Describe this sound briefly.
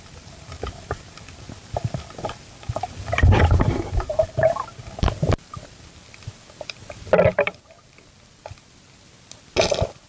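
Muffled underwater noise of a diver's camera and spear gear: scattered small knocks and clicks.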